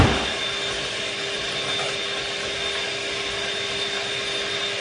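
Electric hand mixer running steadily, its beaters whipping thickened cream in a bowl, with a steady motor whine. A single loud thump comes right at the start.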